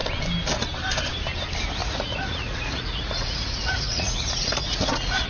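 A great bittern booming in the background: one short, low boom about half a second in, against faint chirping of small songbirds in the dawn chorus and a few sharp handling clicks.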